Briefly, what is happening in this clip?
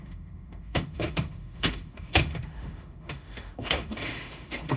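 Scattered small clicks and taps of a model train car's plastic and metal parts being handled and fitted on a workbench.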